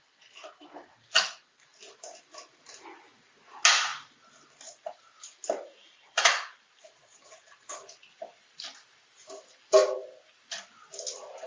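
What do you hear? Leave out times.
Raw crab pieces dropped into an aluminium kadai of thick masala: an irregular run of clattering knocks of shell against the metal pan.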